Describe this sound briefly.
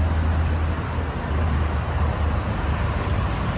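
Mercedes V-Class van's engine running close by, a low steady hum.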